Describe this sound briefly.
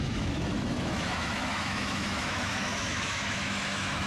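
Boeing 737 jet engines and airframe during the landing roll just after touchdown.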